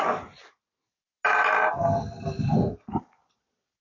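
A man's voice in a brief muttered, unworded vocal sound lasting about a second and a half, following the end of a spoken phrase.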